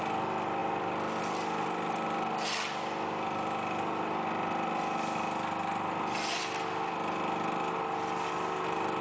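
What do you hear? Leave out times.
Y81-130 hydraulic metal baling press running.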